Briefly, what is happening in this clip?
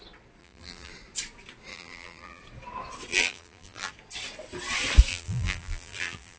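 Dry straw chaff rustling and crunching as it is scooped by hand into a metal pan.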